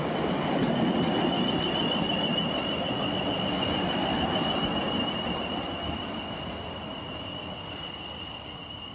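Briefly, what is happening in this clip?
Electric multiple-unit passenger train running through the platform.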